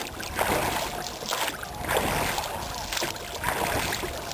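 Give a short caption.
Oars on a canoe's clamp-on rowing outriggers dipping into and pulling through calm water.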